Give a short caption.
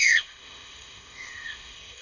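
Very young kitten meowing in thin, high mews that fall in pitch. There are two separate mews.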